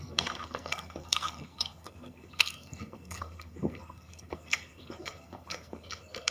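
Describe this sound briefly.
Close-miked chewing and wet mouth smacking of someone eating rice and grilled chicken by hand.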